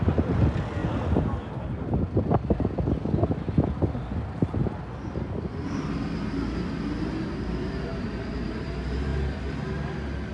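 Street traffic: a motor vehicle's engine runs close by from about five and a half seconds in, a steady rumble with a faint high whine and a slowly rising note. Before that comes a jumble of sharp, irregular knocks and clatter.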